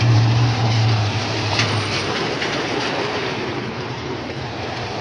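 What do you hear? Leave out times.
Vehicles on a rain-soaked street: a steady hiss of tyres on wet pavement.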